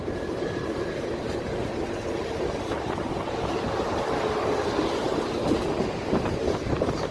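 Freight train tank cars rolling past: a steady rumble of steel wheels on the rails, with a few sharp clicks near the end.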